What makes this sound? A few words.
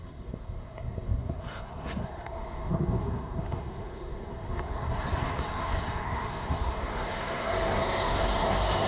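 motorcycle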